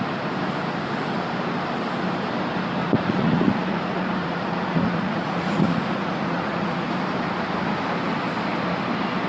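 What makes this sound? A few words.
diesel locomotive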